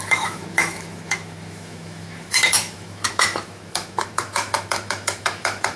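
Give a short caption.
Metal spoon mixing mashed banana into beaten eggs in a ceramic bowl, clinking against the bowl.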